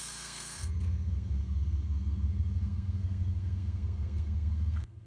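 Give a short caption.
Gas-engine pressure washer spraying a jet onto a metal popcorn-popper pan: a steady hiss over the engine's hum.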